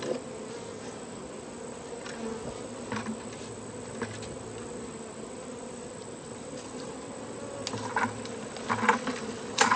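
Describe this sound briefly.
Honeybee swarm buzzing as a steady low hum.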